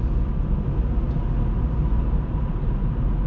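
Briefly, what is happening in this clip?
Car driving on an open road: a steady low rumble of tyres and engine, with a faint steady whine.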